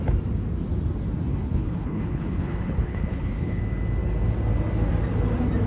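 Steady rumble of highway traffic, cars' engines and tyres passing close by, with a faint steady high whine through the middle.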